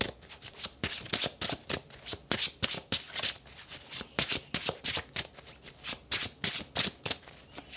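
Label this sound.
playing cards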